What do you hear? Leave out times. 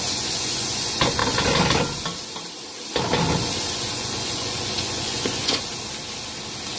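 Diced onion sizzling in a hot carbon-steel wok, with several bursts of stirring and scraping.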